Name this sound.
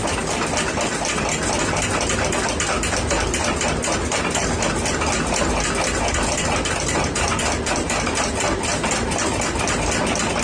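clock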